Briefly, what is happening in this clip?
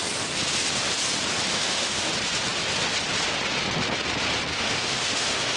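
Steady rushing wind noise on the microphone of a camera riding on a moving motorcycle.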